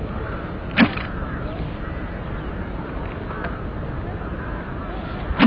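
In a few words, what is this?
throwing stick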